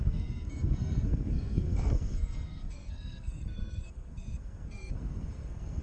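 A paragliding variometer beeping in short tones that change pitch from beep to beep, a few beeps a second, over loud wind rushing on the microphone.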